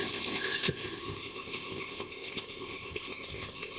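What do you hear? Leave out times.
Mutton frying in a brass pot over a wood fire, a steady sizzling hiss with a faint steady hum underneath.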